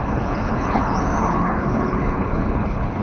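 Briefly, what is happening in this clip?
Steady road and engine noise of a car driving at speed on a highway, heard from inside the cabin: an even rumble of tyres and engine with no sudden events.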